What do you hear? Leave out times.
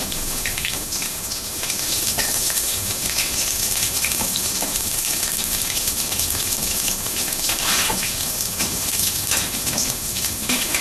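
Battered green chilli bajjis deep-frying in hot oil: a steady sizzle and crackle, with a few sharp clicks as a wire-mesh spider strainer turns them in the pan.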